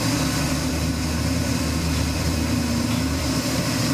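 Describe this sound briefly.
Chevy LS7 427 cubic-inch V8 crate engine on an engine dynamometer. It runs.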